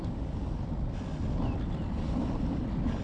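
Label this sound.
wind noise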